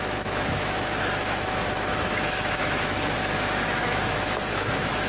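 Steady wind rumble on an open-air camcorder microphone, with tape hiss and a faint steady hum underneath.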